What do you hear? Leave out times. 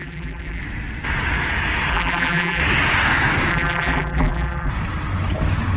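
Fried barbacoa tacos sizzling in grease on a flat griddle, over a steady low hum.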